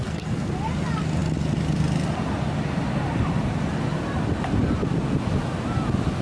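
Heavy surf breaking on a beach, with steady wind buffeting the microphone. Faint voices call out now and then over the surf.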